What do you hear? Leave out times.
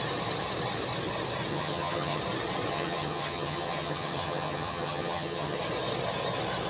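Handheld gas blowtorch burning with a steady, loud rushing hiss, its flame played over chicken on a steel griddle.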